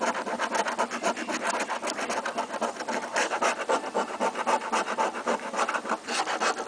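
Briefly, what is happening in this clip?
A coin scraping the coating off a paper scratch-off lottery ticket in rapid, short back-and-forth strokes.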